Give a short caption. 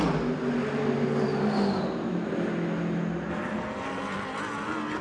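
GT race car engines revving as the cars pass, their pitch rising and falling with acceleration and braking, the sound swelling and fading several times.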